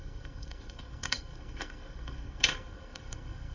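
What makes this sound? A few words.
RAM module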